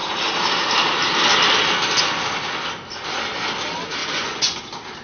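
Steel panel frame of a solar-panel trolley swinging round on its pivot post: a long, loud, noisy scrape that starts abruptly, slackens briefly about halfway and carries on, with a sharp knock near the end.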